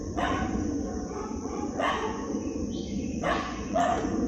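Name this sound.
dog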